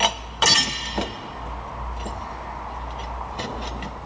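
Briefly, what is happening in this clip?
Scattered metallic clicks and knocks from a steel towbar mounting plate and its bolts being handled and fitted against a van's chassis.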